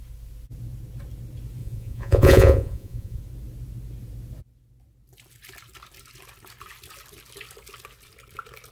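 A single loud knock about two and a half seconds in, then water poured from a plastic bottle into a blender jar full of celery stalks, splashing faintly through the last four seconds.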